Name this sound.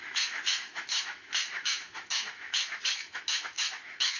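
caxixi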